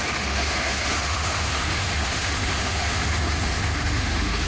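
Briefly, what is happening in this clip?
Two whole red snappers frying in hot oil in a wide pan: a steady sizzle, with a couple of brief sharp clicks.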